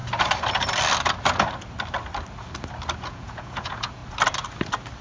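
Sharp mechanical clicks and a short clatter from a 1951 Vincent Rapide being kicked over without its engine firing, because the gearbox is still in gear. The clatter comes about half a second in, with single clicks after it.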